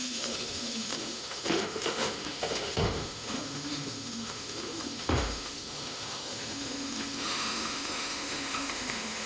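Rabbit pieces sizzling steadily in a hot cast iron skillet, with a few sharp knocks about one and a half, three and five and a half seconds in.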